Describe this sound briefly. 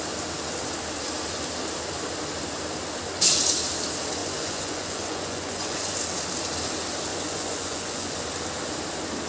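Moong dal batter frying in hot oil in a kadhai, with a steady sizzling hiss.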